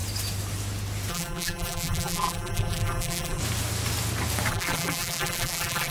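A few faint short chirps over a steady low hum. From about four and a half seconds in, louder crackling footsteps through dry leaf litter.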